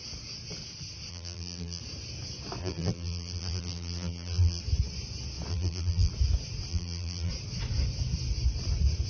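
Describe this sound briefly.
A steady, high-pitched insect chorus of crickets or cicadas.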